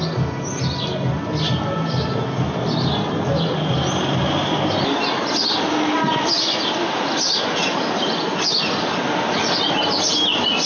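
House sparrows chirping repeatedly, the short chirps growing louder and more frequent about halfway through. A low rumble underneath stops about five seconds in.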